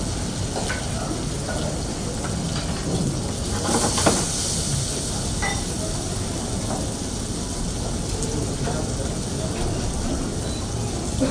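Food sizzling as it fries in pans, a steady hiss with a few light clicks of utensils, and a brief louder hiss about three and a half seconds in.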